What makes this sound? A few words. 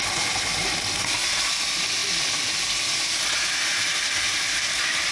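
frying meat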